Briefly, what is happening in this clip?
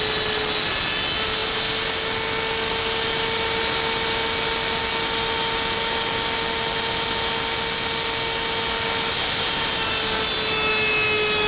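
Electric wood router running at full speed, a loud steady high-pitched whine. Its pitch sags slightly a couple of times as the bit takes load cutting the wood.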